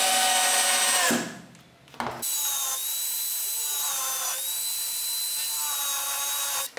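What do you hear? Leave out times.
Electric drill held in a drill stand boring through a wooden board with a spade bit: a steady high whine that dips in pitch as the bit bites, after a shorter run that winds down in pitch.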